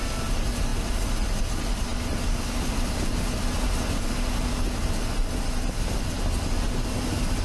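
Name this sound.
bus horn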